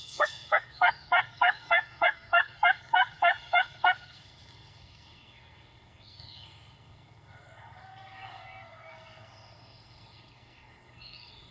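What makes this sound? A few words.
turkey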